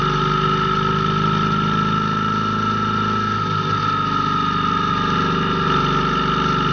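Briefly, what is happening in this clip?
Motorcycle engine running under way, its note rising and falling several times, over a steady high whine.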